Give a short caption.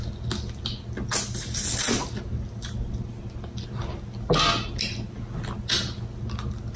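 Close-miked eating of snow crab: scattered sharp clicks, smacks and crackles of crab shell and wet mouth sounds.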